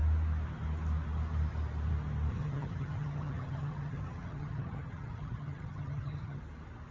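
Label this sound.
vehicle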